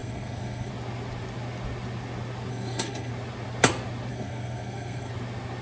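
A metal spoon clinks against a stainless steel pan twice, faintly about two and a half seconds in and sharply about three and a half seconds in, as it is set down across the rim. A steady low hum runs underneath.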